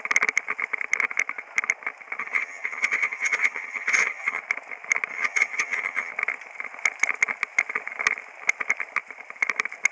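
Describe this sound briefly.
Continuous rattling clatter from a mountain bike and its on-board camera jolting over a rough dirt trail, with many sharp clicks and a choppy, fluttering buzz.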